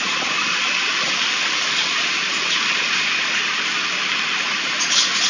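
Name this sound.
birds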